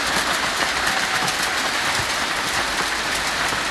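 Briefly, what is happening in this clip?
Hailstones falling and striking surfaces: a dense, steady clatter of countless small impacts.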